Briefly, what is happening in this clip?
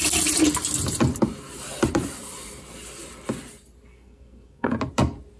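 Kitchen tap running into a stainless steel sink in several spells while a glass pot lid and a nonstick electric hot pot are rinsed.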